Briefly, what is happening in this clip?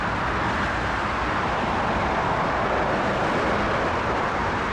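Jet engines of a Boeing 777-200F freighter landing: a steady rush with a slowly falling whine, over road traffic.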